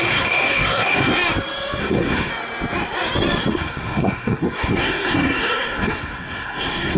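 Several 1/8-scale nitro RC GT cars' small two-stroke glow engines running, their high-pitched whines rising and falling as they accelerate and lift through the turns. The sound is louder for the first second and a half, then drops back.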